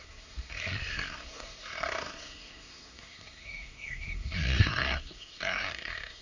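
Elevation turret of a Delta Stryker HD 5-50x56 riflescope being dialed up for elevation, its detents ratcheting faintly in about five short runs of rapid clicks.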